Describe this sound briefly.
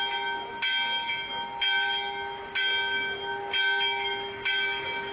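Swinging church bell.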